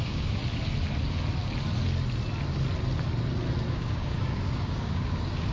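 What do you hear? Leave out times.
Steady low rumble and hiss of a roadside food stall, from gas burners under the karahi woks and passing traffic.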